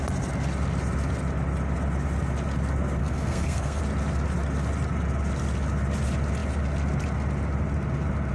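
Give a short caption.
Steady low rumble of road and engine noise inside a moving vehicle.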